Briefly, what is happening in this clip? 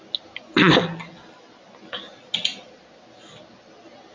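A few scattered clicks of a computer mouse and keyboard.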